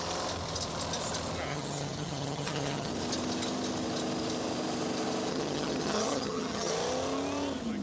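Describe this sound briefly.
Supercharged 425-cubic-inch engine of an off-road sand car revving hard under load. Its pitch climbs and falls again and again as the throttle is worked through the dunes.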